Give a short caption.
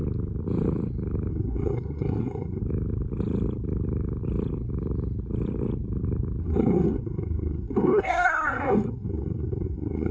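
Domestic cat meowing several times.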